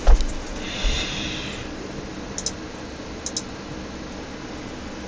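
A single sharp thump about half a second in, a short hiss, then two faint pairs of clicks a second apart, over quiet room tone.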